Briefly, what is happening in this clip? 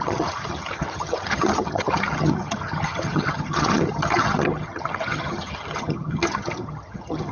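Irregular rustling, bumping and small knocks of a person moving about in a small wooden outrigger boat, probably handling rain gear.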